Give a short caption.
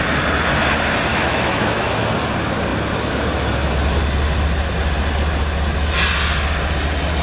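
Norfolk Southern GE ES44AC diesel locomotive creeping past at close range, its engine a steady deep drone.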